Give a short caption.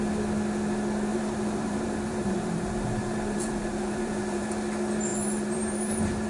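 Inside a moving trolleybus: a steady electrical hum over road noise.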